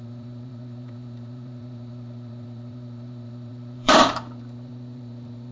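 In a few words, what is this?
capacitor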